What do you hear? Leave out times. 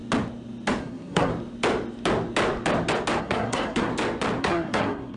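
Fists pounding on a panel of wooden boards fixed to a wall.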